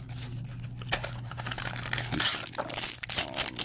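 Small cardboard blind box being opened by hand and the foil bag inside crinkled as it is pulled open: a run of quick crackles, busiest in the second half.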